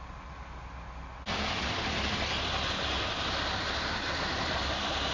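Concrete pump truck's engine running steadily while it pumps concrete through the boom hose into wall forms: faint at first, then about one and a half seconds in much louder and closer, a low rumble under a steady hiss.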